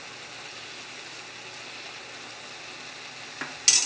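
Steady low hum of a pot of vegetables cooking on the stove, with a sharp knock on the stainless steel pot at the start and a brief clatter of utensil on pot near the end.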